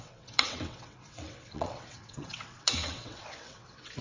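Wooden spatula stirring wet mutton and herbs in a nonstick pot: the meat and its cooking liquid squelch and slosh, with irregular knocks of the spatula against the pot, the loudest nearly three seconds in.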